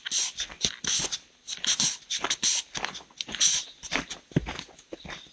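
Footsteps crunching on a forest trail of dry leaves, twigs and grit, at an uneven walking pace of roughly two steps a second.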